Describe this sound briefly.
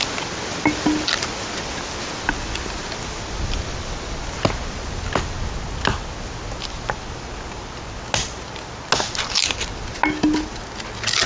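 Hatchet chopping and splitting small pieces of wood into kindling on a log: an irregular series of sharp chops, some in quick pairs, with short pauses between.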